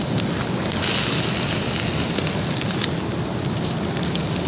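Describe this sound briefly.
Spice-rubbed steak sizzling on a metal grill grate over a wood fire.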